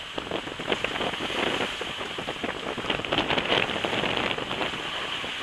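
Water rushing and splashing along the hull of an F27 Corsair trimaran sailing at about 9 knots through choppy water: a crackling hiss of spray that grows louder towards the end.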